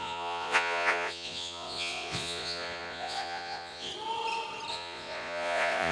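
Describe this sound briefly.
Basketball game sound in a large sports hall: a ball bouncing on the court, with voices calling out over it.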